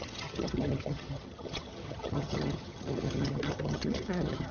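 Water splashing as a small hooked garfish thrashes at the surface and is drawn in to the boat, over the lap of water against the hull, with several sharper splashes in the second half.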